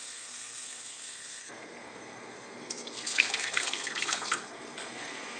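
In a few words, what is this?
water pouring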